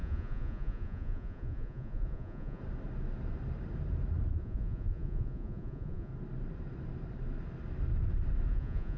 Trégastel, France - Heavy wind from inside a house
Vent violent entendu depuis derrière la fenêtre.
Heavy wind from inside a house, recorded at the windows.
/Oktava mk012 ORTF & SD mixpre & Zoom h4n